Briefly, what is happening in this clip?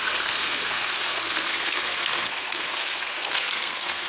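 A small forest stream running steadily over rocks.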